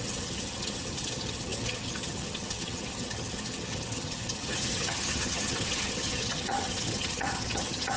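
Sliced onions sizzling in hot oil in a pan as they are sautéed, a steady hiss, with four or five short knocks from stirring against the pan in the second half.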